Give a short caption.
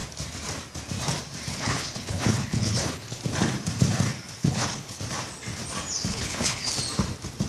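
Hoofbeats of a paint cross gelding cantering under saddle on soft dirt arena footing: a run of dull, rhythmic thuds.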